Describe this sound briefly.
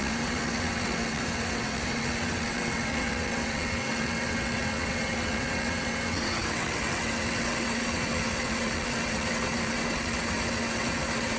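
Mori Seiki NL 3000 Y CNC lathe running with its spindle and chuck spinning, a steady machine hum and whine with no cutting.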